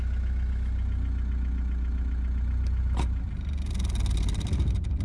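Mercedes 240D four-cylinder diesel engine idling, then shut off: after a click about three seconds in, the running turns rough and uneven and dies away at the end.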